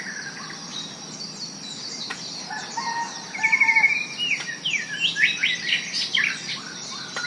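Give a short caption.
Birds chirping and singing: many short overlapping calls and gliding notes, over a steady high whine.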